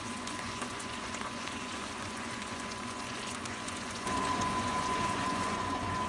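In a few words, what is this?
frying meat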